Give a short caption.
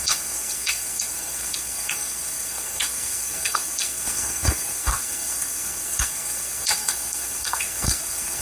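Close-miked chewing and biting of grilled street-food skewers.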